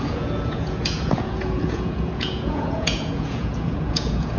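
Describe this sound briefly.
Close-up eating sounds of noodles being slurped and chewed.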